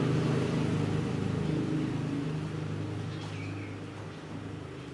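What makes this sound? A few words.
vehicle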